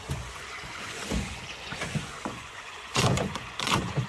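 Small jon boat moving on a creek: low water and hull noise with a few soft knocks, then a louder scraping rush with sharp knocks about three seconds in, as the boat runs aground.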